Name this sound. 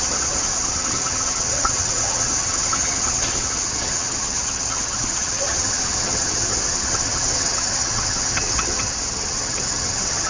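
hiss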